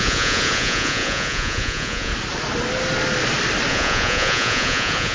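Atlantic surf washing onto the shore, with gusty wind rumbling on the microphone.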